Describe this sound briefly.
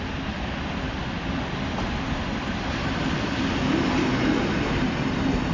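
PKP EN57 electric multiple unit pulling into the platform and slowing to a stop.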